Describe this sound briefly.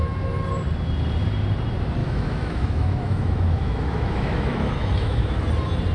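Heavy, slow-moving road traffic: a steady low rumble of truck and car engines, with short vehicle horn toots now and then.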